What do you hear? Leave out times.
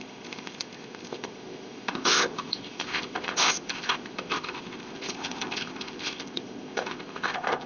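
Hand tools and loose bolts clinking and clanking against the old Chevrolet's steel bumper, grill and fender as the bolts are worked loose. The sharp metallic strikes come irregularly, singly and in short clusters, with quiet gaps between them.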